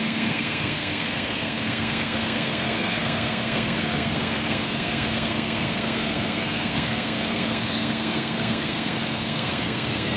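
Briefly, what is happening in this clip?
Pinhalense coffee processing machinery running together: a loud, steady industrial din of fans, cleaners and vibrating sorting decks.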